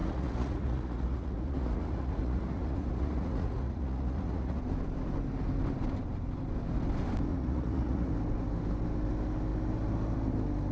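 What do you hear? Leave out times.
Motorcycle engine running on the move, with a steady low rumble.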